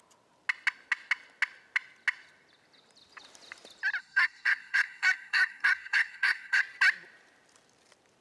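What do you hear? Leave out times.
A turkey pot call worked with a striker, making series of hen yelps.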